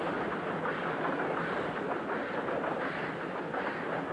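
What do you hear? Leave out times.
Steam train running: a dense, steady rumble and roar with no distinct beats.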